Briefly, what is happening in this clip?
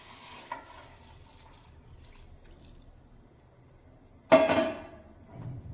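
Hot water poured from a steel pot over cut cauliflower in a steel bowl.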